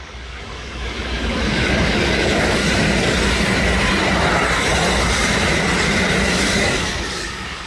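Kintetsu limited express electric train passing close by. The rumble of wheels on rails rises as it approaches, is loudest from about one and a half to six and a half seconds in with a steady high whine over it, then fades as the train moves away.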